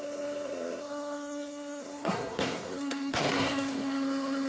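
150-ton hydraulic press humming steadily as its ram crushes a stack of paperback books. About two seconds in come two sharp cracks, then a loud bang as the books burst apart under the pressure.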